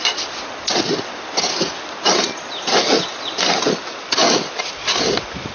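Military trenching shovel chopping into dry sandy soil: about eight strikes, roughly three every two seconds, each a sharp hit followed by a short scrape of dirt. The first, about half a second in, is the loudest.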